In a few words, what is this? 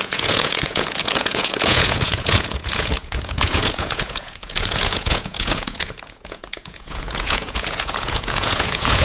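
crisp packet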